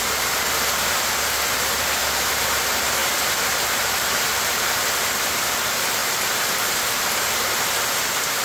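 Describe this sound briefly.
Steady rain falling on the leaves of pecan trees and on grass, an even, constant hiss of drops.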